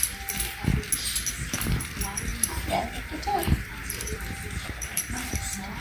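Chihuahua puppies playing, faint: a couple of short whimpering calls about halfway through, among light scuffling and small knocks of paws and toys.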